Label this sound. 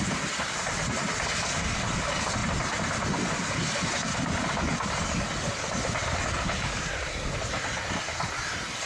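steam locomotive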